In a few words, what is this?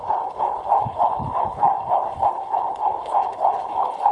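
model locomotive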